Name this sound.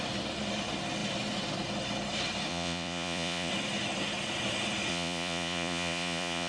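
spinning machine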